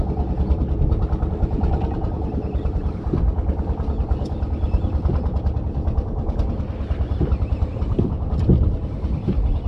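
Fishing boat's engine running steadily at idle, a low even rumble, with a couple of short knocks in the second half.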